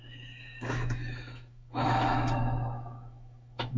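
A man sighing: a short breath about a second in, then a longer, heavier exhale about two seconds in that fades away, while he struggles to seat a fiddly model part.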